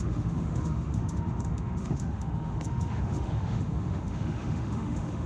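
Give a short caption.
Auto-rickshaw engine running with road noise, heard from inside the open cabin as it drives along: a steady low rumble.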